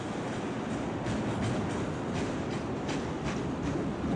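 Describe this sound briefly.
Empty autorack freight cars rolling steadily past, a continuous rumble of rail wheels with a running clickety-clack of wheel clicks.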